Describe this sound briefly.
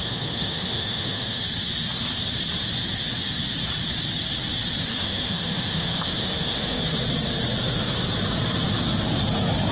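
Steady outdoor ambience.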